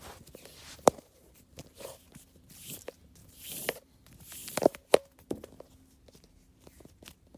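Riccar Supralite vacuum's power cord being untangled by hand on carpet: irregular rustling and scraping of the cord, with a few sharp clicks and knocks, the loudest about a second in and about five seconds in.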